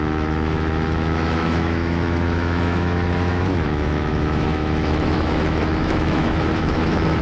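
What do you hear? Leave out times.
Yamaha MT-15 single-cylinder motorcycle with a loud exhaust, ridden hard through the gears. The engine note climbs in each gear and drops sharply at each of several upshifts.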